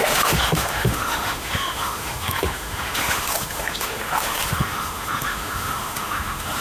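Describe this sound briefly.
Geese honking repeatedly in short, scattered calls, with the light splash of a kayak paddle dipping into the water.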